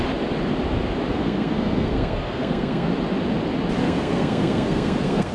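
Steady rush of river water pouring over a weir and churning in the weir pool, with a low rumble of wind on the microphone underneath. The level steps down a little about five and a half seconds in.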